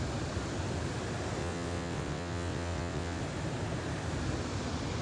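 Steady rush of fast-flowing river water over a rock shelf below a waterfall, an even noise with no breaks.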